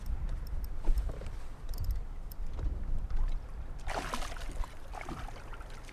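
Wind buffeting the microphone over water lapping against a boat hull, with a brief louder rush of noise about three and a half seconds in.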